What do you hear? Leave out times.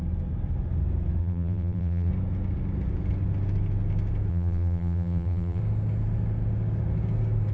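Inside the cab of a 2008 Toyota Hilux 2.5 turbodiesel pickup at about 80 km/h: a steady low rumble of engine, tyres and drivetrain.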